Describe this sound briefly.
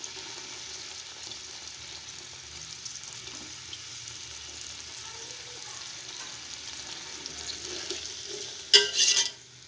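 Sliced onions sizzling steadily in hot oil in a metal pot.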